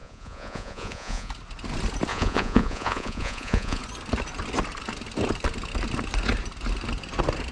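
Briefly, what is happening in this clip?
A mountain bike being ridden over rough ground.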